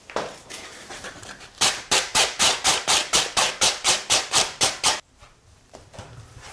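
Hand sanding with a sheet of sandpaper, taking the overhanging iron-on edge banding down flush on the edge of a melamine window sill. Quick back-and-forth rubbing strokes, about four a second, start about one and a half seconds in and stop abruptly about three seconds later.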